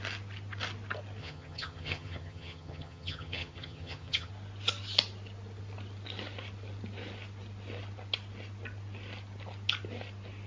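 Close-up chewing of crisp raw apple slices: a continuous run of wet, irregular crunches, with a few sharper bites about four to five seconds in and again near the end.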